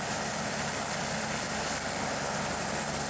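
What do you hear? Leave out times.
Eurocopter EC 145's twin turboshaft engines and main rotor running on the ground: a steady high turbine whine over the rotor's noise.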